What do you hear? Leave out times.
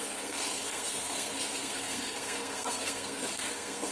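Taro root (seppankizhangu) pieces sizzling in hot oil in a kadai while a spatula stirs and scrapes them. A few sharp knocks on the pan stand out above the steady frying hiss.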